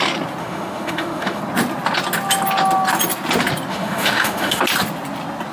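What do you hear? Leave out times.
A bunch of keys jangling in scattered light clicks and jingles while being carried to a parked car.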